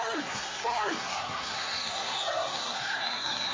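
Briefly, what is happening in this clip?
Game noise in a large sports hall: many voices talking and calling out, and basketballs bouncing on the court floor, all echoing.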